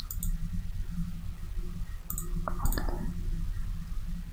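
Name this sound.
computer mouse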